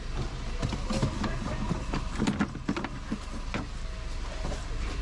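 Hard plastic clicking and knocking as the cowl and cabin-filter housing in a BMW 325i engine bay is handled, with a sharper knock a little past halfway, over a steady low rumble.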